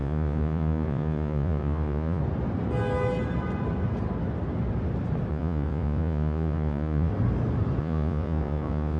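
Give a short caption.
Steady street traffic noise with vehicle horns.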